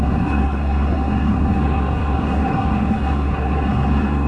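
Airbus A320 turbofan engines running at climb power, heard from inside the cabin: a steady rumbling rush with several steady whining tones over it, and a low hum that pulses about once a second.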